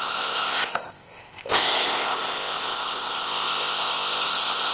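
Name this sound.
hedge trimmer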